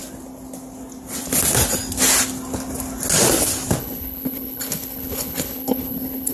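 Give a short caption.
Cardboard shipping box being handled and pulled open by hand: scattered short scrapes and taps.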